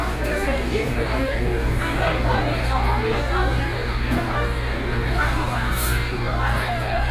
中山區康樂里, Taipei City - Inside the coffee shop
In the coffee shop
Please turn up the volume a little
Binaural recordings, Sony PCM D100 + Soundman OKM II